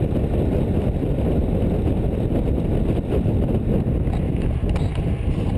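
Wind buffeting the microphone of a camera riding on a road bike at speed: a steady, loud, low rushing noise.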